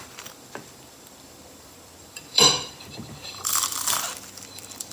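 A knife clinks sharply once on a plate, ringing briefly, and about a second later comes a short crackly crunch of biting into toast spread with crunchy peanut butter.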